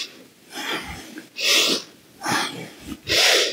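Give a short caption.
A woman's hard breathing during skater bounds.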